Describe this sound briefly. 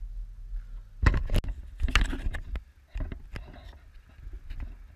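Camera handling noise as the camera is moved and repositioned.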